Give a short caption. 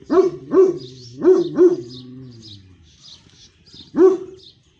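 White Aseel rooster calling.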